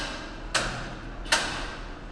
Wynyard Quarter, Auckland, New Zealand - Hammering metal
Riggers erecting scaffold for construction of Wynyard Quarter apartments.
PCM-D50 w on-board mics.